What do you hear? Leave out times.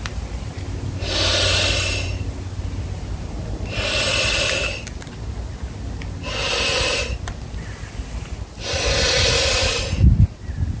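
A man blowing up a Cattex 35-inch latex balloon by mouth.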